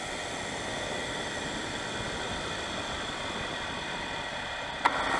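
Radio-controlled model jet's turbine on the ground: a steady rushing hiss with faint high whines. Near the end comes a sharp click, then a steady hum and a whine rising in pitch, as the turbine spools up.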